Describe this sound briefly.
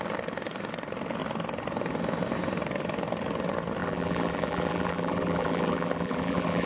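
Bell 412HP twin-turbine helicopter with a four-blade main rotor, flying in on approach and hovering down to land. Steady rotor beat under a thin, high turbine whine.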